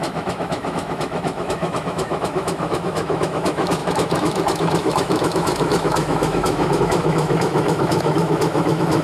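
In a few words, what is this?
steam locomotive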